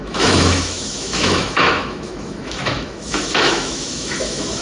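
A hand tool scraping on a wall in about five short strokes, two of them sharper and louder, during a small wall repair that is to be patched with cement plaster.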